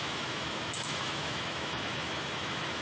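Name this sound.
computer mouse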